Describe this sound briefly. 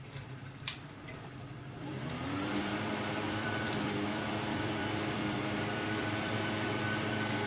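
Light metal clicks and taps from hands working a carburetor's choke linkage.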